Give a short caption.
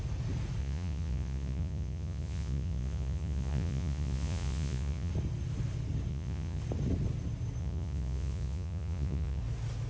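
A small boat's engine runs with a steady low drone, under wind buffeting the microphone and the wash of choppy sea.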